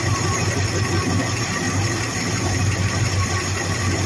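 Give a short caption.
A freshly rebuilt carburetted marine V8 engine running steadily on a test stand: a trial run to check the rebuild.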